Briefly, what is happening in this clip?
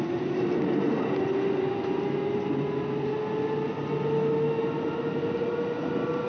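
Kintetsu 8800 series electric train pulling away and accelerating.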